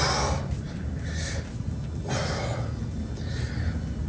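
A man breathing in and out, about one breath a second, over a steady low hum.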